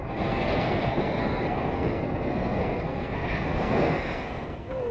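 Steady wind rushing and buffeting over the action camera's microphone in paraglider flight.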